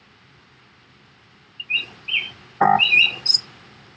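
A small bird chirping in short, high calls that start about two seconds in, after near silence, with one brief louder sound just before the three-second mark.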